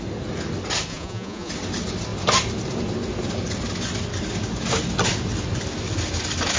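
A few faint, short clicks and scratches from handling a hand-held RC transmitter and foam model plane while the elevator stick is worked, over a low steady background.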